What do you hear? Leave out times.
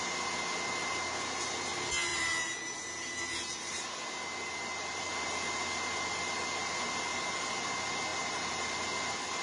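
An electric power tool's motor running steadily with a constant high whine.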